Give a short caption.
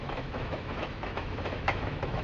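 Great Smoky Mountains Railroad passenger cars rolling past with a steady rumble and sharp, irregular clicks of the wheels over the rail joints.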